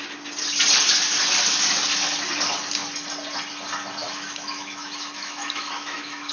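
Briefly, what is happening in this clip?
Whey scooped from a vat of cheese curds and poured into a pot with a plastic scoop, splashing and trickling.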